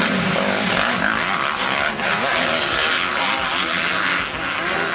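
Several off-road dirt bike engines revving hard as a pack of motorcycles races past, their pitches rising and falling as the riders open and close the throttle.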